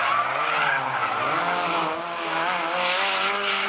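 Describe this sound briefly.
Two drift cars sliding in tandem, their engines revving up and down as the drivers work the throttle, over continuous tyre screech.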